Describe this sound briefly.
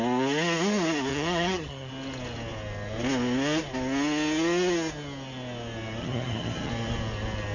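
Dirt bike engine revving as it is ridden off-road: its pitch climbs under throttle and falls away again, over and over.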